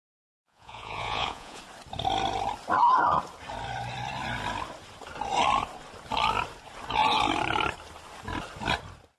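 Bearded pig vocalizing: a string of about eight separate calls of varying length, the loudest about three seconds in.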